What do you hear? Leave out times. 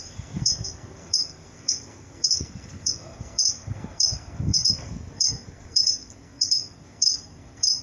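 Fischer's lovebird calling to a rival with sharp, high-pitched shrieks.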